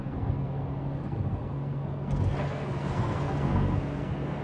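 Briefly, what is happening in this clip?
Honda Civic FB7's engine and aftermarket exhaust, heard from inside the cabin while the car is driven at speed.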